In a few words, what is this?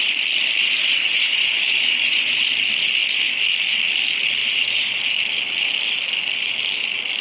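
frogs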